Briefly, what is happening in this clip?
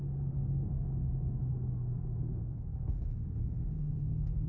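Holden VE Commodore SS V8 running through a full Xforce aftermarket exhaust while driving, a steady low drone.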